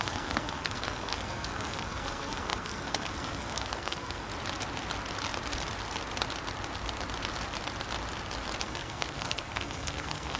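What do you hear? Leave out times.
Steady rain falling on a wet city street.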